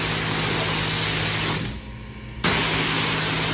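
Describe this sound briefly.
Pressure washer wand spraying a water jet onto an area rug on a wet concrete floor: a steady hiss over a low machine hum.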